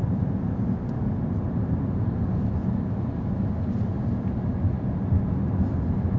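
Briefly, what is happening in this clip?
Car interior while driving: a steady low rumble of engine and road noise.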